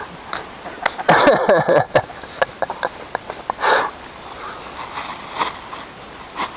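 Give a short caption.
People laughing.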